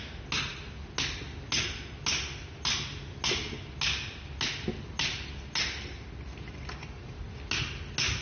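Hammer blows on a steel drift, knocking the check nut of a feed pellet mill's press roll tight. The sharp metallic strikes ring briefly and come about two a second, eleven in a row, then a short pause and two more near the end.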